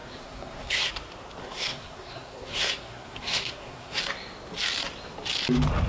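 Bark being scraped and peeled off a freshly felled log with a hand blade, in short rasping strokes about one a second. Near the end a louder thump and a low rumbling noise take over.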